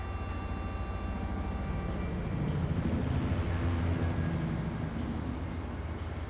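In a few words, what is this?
aircraft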